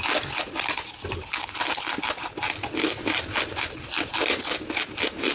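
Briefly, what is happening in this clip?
Close-up chewing and biting of lump charcoal.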